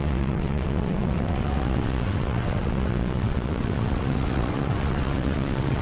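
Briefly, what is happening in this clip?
Race car heard from on board at speed: the engine running hard under a dense, steady rush of exhaust and wind noise.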